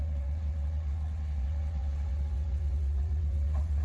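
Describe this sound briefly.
Hitachi ZAXIS 110 excavator's diesel engine running steadily with a deep rumble. Several sharp knocks sound over it.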